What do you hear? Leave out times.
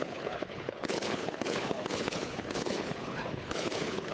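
Consumer fireworks going off in a dense, continuous run of bangs and crackles, with shots launching and bursting in the sky throughout.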